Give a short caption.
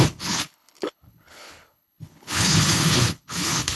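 Ryobi cordless drill boring small starter holes through a sheet of board, to let a jigsaw blade in. It runs in three spells.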